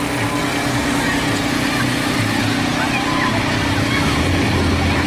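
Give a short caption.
Pickup truck engines running as trucks and trailers of riders pass, under many overlapping voices chattering and calling.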